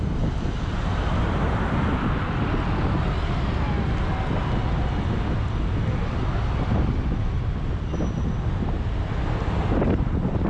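Wind buffeting the microphone of a camera moving along a city bike lane, over steady road traffic noise. The traffic swells louder between about one and a half and four and a half seconds in.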